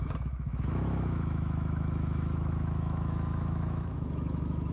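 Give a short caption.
Motorcycle engine running as the bike is ridden, heard from the rider's seat.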